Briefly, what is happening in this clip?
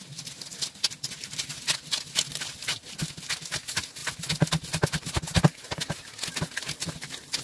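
Bread dough being kneaded by latex-gloved hands with melted butter worked in.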